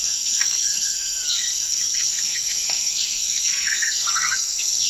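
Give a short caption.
A songbird singing varied whistled phrases broken by quick rattling trills, over a steady high-pitched insect drone.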